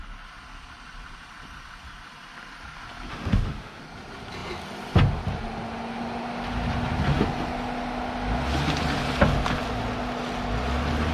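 Jeep's engine running as it crawls forward over rocky trail ground, with a few sharp knocks. The loudest knock comes about four and a half seconds in, after which a steady drone sets in.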